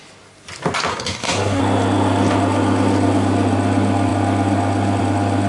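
Capacitor-run single-phase induction motor from a Miele W760 washing machine, powered from the mains through its run capacitor. A few sharp clicks about half a second in, then the motor starts and runs unloaded with a steady mains hum.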